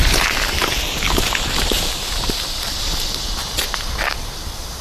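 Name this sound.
firecracker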